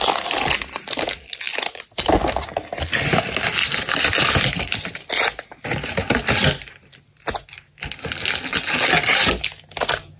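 Foil-wrapped trading card packs crinkling and rustling as they are pulled from a cardboard hobby box and stacked on a table, in irregular bursts with a few short pauses.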